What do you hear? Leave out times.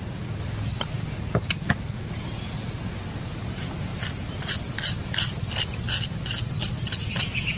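A spoon scraping and tapping against the inside of a coconut-shell bowl, stirring seasoning into soy sauce, in runs of quick strokes with short pauses between them. A steady low hum sits underneath.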